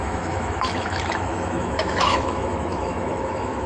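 Warm, thickened milk being poured from a bowl into an earthenware pot over a little starter curd to set doi (curd), with a few light clicks.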